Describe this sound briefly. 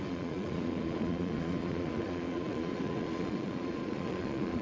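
Bell 429 GlobalRanger helicopter running steadily on the ground with its main rotor turning: twin turboshaft engines giving a constant turbine whine over a dense rush of rotor and exhaust noise.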